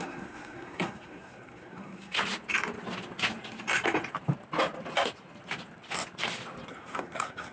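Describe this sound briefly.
Cooking in a home kitchen: many irregular sharp clicks and knocks of a knife on a wooden cutting board and a metal spatula against a wok of diced vegetables in sauce.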